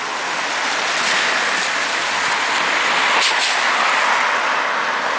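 A pack of road-racing cyclists passing close by: a rushing of tyres and air that swells to a peak a little past halfway, then eases off, with a couple of sharp clicks near the peak.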